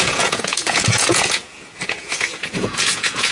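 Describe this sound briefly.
Packaging being handled and rummaged through: rustling and crinkling with small clicks and knocks, in three spells with short pauses between them.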